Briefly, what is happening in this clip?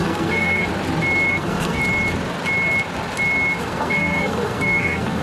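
A truck's reversing alarm.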